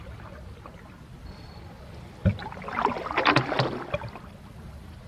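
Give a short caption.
Canoe paddling.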